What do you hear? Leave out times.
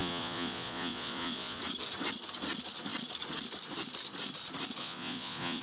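Old stationary diesel engine with a large flywheel running steadily, a regular repeating beat with mechanical rattle, belt-driving a grinding mill.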